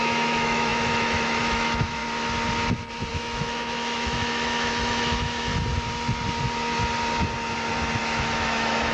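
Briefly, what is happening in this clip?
Tow boat's engine running steadily at speed, a constant drone, with wind buffeting the microphone.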